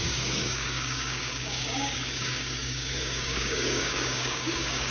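Kitchen faucet running a steady stream of water into a plastic bowl of soaked rice, rinsing the rice in the sink.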